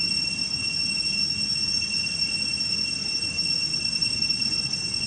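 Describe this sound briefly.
A steady high-pitched whine at one unchanging pitch, over a low rumbling background noise.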